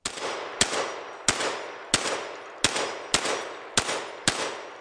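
Remington V3 Tactical 12-gauge gas-operated semi-automatic shotgun fired eight times in quick succession, about a shot every two-thirds of a second. Each blast is followed by a long echoing tail that fades out after the last shot.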